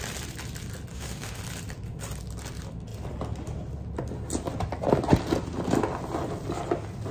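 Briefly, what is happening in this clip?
Paper and packaging crinkling and rustling as small items are dug out of a tissue-fringed piñata.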